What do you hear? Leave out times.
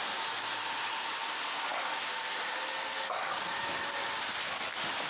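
Steady hiss of rain and tyres rolling over wet asphalt while riding.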